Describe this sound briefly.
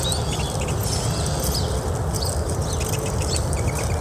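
Horse trotting on soft arena dirt, its hoofbeats under a steady low rumble.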